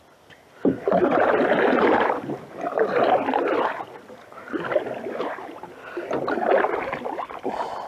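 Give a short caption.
Canoe paddle strokes close by: the paddle dips and pulls through the water with a splashing swish, stroke after stroke with short pauses between.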